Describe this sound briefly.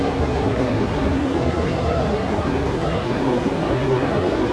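Steady rushing air noise of a spray booth's ventilation fans, constant and heavy in the low end, with a faint hum.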